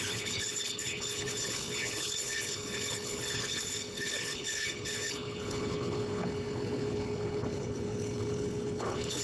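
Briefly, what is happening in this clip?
Table saw running with a steady blade whine as it cuts wooden boards into small pieces in quick succession, with frequent clicks and knocks of wood and offcuts against the saw table.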